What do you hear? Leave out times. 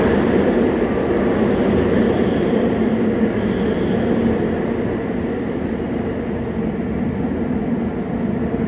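Subway train pulling out of an underground station, its traction motor whine rising in pitch as it accelerates.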